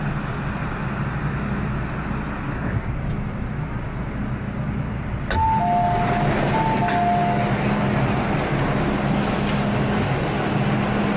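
Inside an MTR M-train at the station: a steady low hum of the train. About halfway there is an abrupt click, then the door chime sounds a high-low two-note ding-dong twice, as the doors open onto the platform.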